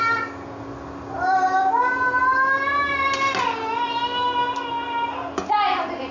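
A child's high voice singing long, drawn-out notes that slide slightly in pitch, over a steady low electrical hum.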